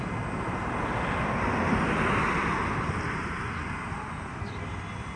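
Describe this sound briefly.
A car driving past on the road.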